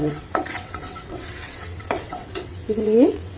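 Dals and seeds frying in hot oil in a nonstick pan, stirred with a wooden spatula: a light sizzle with a few sharp clicks from the spatula and pan.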